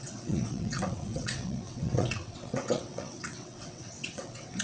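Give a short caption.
Eating rice by hand from a steel plate: fingers squishing and mixing rice and dal against the metal, with chewing, heard as faint soft squelches and scattered small clicks.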